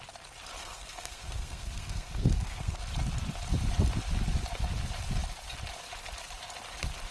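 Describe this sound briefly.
Mixed birdseed pouring from a paper bag into a plastic bird feeder, a steady rushing hiss of seeds with scattered ticks as loose seeds land on concrete.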